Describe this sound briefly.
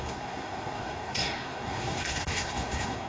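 A metal spoon clinking and tapping against a glass bowl of melted ghee and a stainless steel frying pan: a few sharp clinks.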